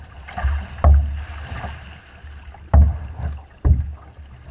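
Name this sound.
boat hull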